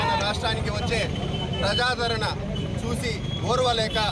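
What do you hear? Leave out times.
A man speaking in phrases with short pauses, over a steady low background rumble.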